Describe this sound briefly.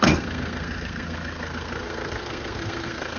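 The diesel engine of a 2005 Ford Transit van idling steadily.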